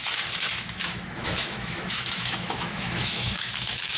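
Kitchen scissors snipping open a small paper packet, with the packet rustling and crinkling in the hands in short irregular bursts.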